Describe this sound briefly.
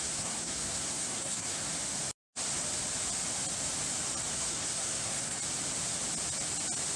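Waterfall pouring over rocks.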